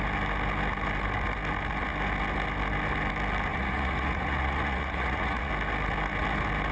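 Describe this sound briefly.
Quad bike engine running steadily under way, heard from on board.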